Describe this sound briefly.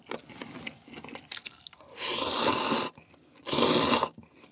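Wet chewing.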